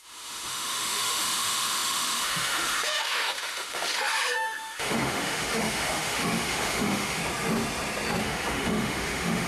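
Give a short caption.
Steam locomotive 30926 hissing steam at the platform.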